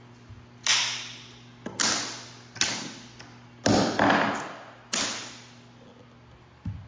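Hammer driving nails through a carpet tack strip into a hardwood floor: six sharp blows about a second apart, each ringing briefly, and a lighter tap near the end.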